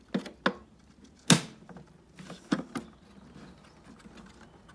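Plastic tail-light cluster of an Audi A3 8P clicking and knocking as it is pushed and worked into its recess in the body, its retaining clips being pressed home: several short, sharp clicks, the loudest about one and a half seconds in.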